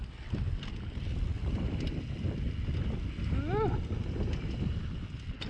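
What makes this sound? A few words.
mountain bike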